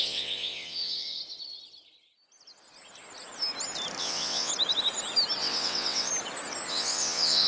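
A flock of Bohemian waxwings calling: many high, thin trilled calls overlapping, over a faint outdoor hiss. The calls fade out about one and a half seconds in and fade back in a second later, with a fast, even trill near the end.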